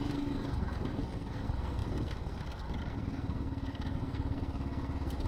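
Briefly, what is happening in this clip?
Royal Enfield motorcycle engine running at low speed while riding.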